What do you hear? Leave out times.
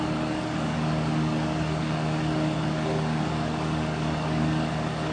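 Steady low mechanical hum, with a few faint pitched tones over it, holding level throughout.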